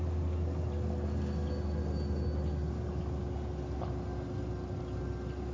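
Motor grader's diesel engine running with a steady low rumble as the machine drives away, fading slightly.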